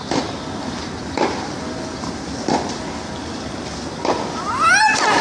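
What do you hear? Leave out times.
Tennis balls struck back and forth by rackets in a rally on a clay court.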